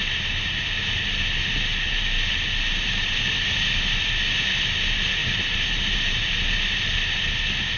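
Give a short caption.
Car driving along a street, heard from a hood-mounted camera.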